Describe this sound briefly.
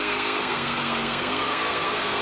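Two-wheel-drive pulling truck's engine at full throttle pulling the sled.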